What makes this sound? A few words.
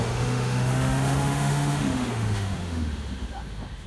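car engine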